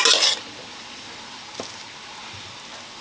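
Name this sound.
spoon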